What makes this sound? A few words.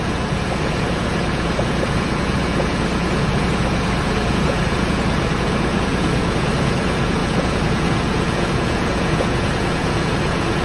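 car engine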